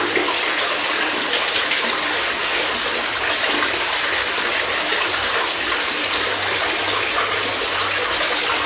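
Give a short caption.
Water running and splashing steadily, a continuous trickling patter.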